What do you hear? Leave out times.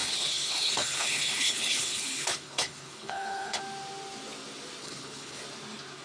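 Stir-frying in a stainless-steel wok.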